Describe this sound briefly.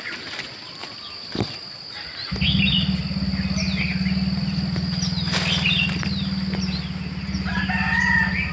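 Birds calling outdoors, with short chirps scattered throughout and a repeated high thin tone.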